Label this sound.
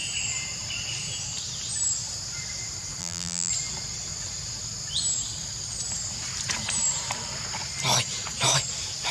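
insects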